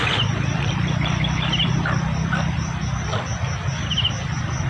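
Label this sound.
animal call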